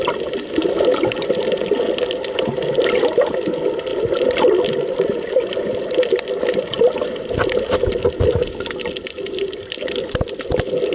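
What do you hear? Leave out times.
Water heard through a camera held underwater: a muffled, steady sloshing and rushing.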